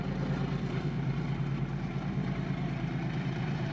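WDG-4G diesel-electric freight locomotive's V12 diesel engine running with a steady low drone as it passes at the head of a container train.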